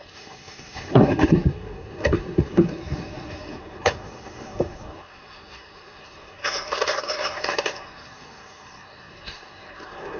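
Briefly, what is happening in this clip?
Handling noise from fitting rivets and a brake lining pad to a steel brake band on a wooden workbench: scattered clicks, taps and knocks of metal parts and pliers.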